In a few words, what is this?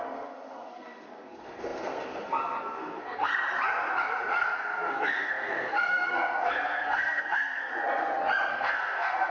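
dog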